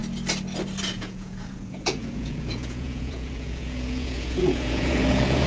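Metal tools clicking and knocking as a motorcycle's rear wheel is being taken off, with one sharper knock about two seconds in. Under it runs a steady low engine hum, and a motor vehicle grows louder toward the end.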